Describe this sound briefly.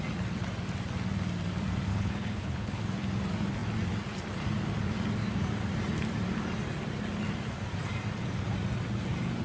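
Fountain jets spraying and splashing into a lake: a steady rushing hiss of falling water, with a steady low rumble underneath.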